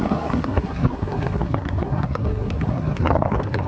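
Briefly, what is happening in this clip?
Heavy wind buffeting the microphone of a camera travelling along a road, a loud low rumble with irregular gusty crackles.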